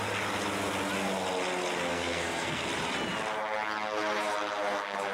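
Pitts Special S-1D biplanes' Lycoming IO-360 engines and fixed-pitch metal propellers running steadily overhead during aerobatics. The engine note shifts in pitch as the aircraft manoeuvre.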